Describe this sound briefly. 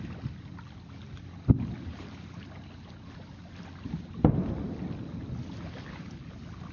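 Distant fireworks going off over a steady low rumble: a few sharp booms with short echoing tails.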